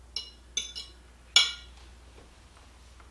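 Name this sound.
fork on plate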